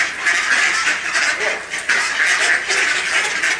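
A flock of mallards quacking, many birds calling over one another in a dense, continuous chatter.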